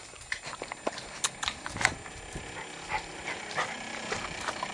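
Miniature pinscher puppies playing on a fleece dog bed: faint scuffles and small clicks, with soft puppy noises.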